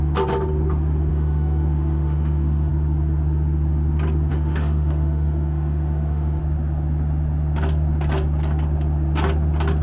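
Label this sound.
excavator engine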